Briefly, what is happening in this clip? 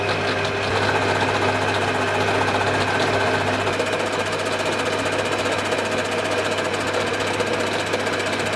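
A lathe's motor runs steadily with a low hum while a cutting tool turns a wooden handle blank, the cut adding a dense hiss.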